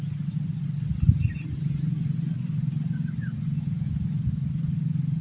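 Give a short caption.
Steady low mechanical hum, like an engine running at a distance.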